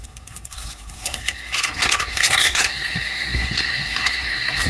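Mountain bikes being pushed along a trail: irregular metallic clicking and ticking from the rolling rear freewheel hubs and rattling bike parts, with footsteps in dry leaves. About halfway in, a steady high buzz joins the clicks.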